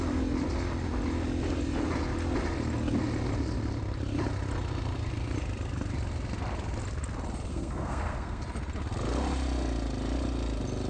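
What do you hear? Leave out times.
Dirt bike engine running while ridden, its pitch rising and falling with the throttle, with scattered knocks and rattles from the bike over the rough track.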